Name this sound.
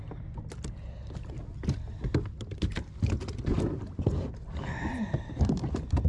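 kayak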